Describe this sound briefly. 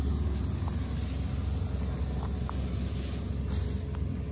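Combine harvester's engine running steadily: a constant low rumble.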